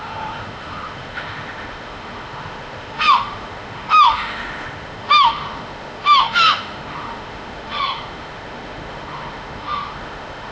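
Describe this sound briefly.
Gulls calling over a faint steady hiss.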